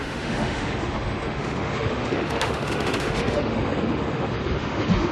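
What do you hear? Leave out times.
Wind on the microphone over small sea waves washing against a rocky shore.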